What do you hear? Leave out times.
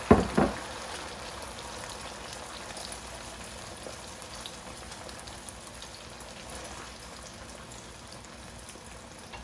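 Eggs with chopped tomato and avocado sizzling steadily in hot oil in a nonstick frying pan, with a wooden spatula stirring and scraping at times.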